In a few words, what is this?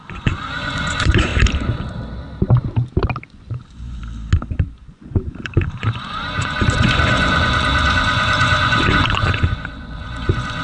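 scuba regulator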